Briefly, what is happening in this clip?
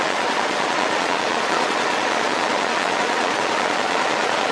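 Air-jet weaving looms running in a weaving shed: a loud, steady, dense machine din with a faint constant hum running through it.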